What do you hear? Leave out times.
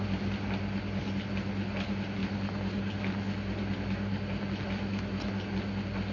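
Light scattered patter, small scratches and rustles of kittens tussling on a bed cover, over a steady low hum.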